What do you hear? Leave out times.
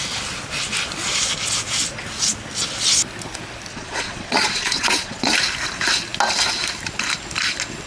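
A brush scrubbing back and forth over a wet stone slab in quick, hissing strokes.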